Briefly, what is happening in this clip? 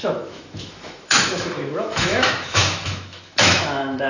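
A few sharp knocks and clatters as decorating gear is handled.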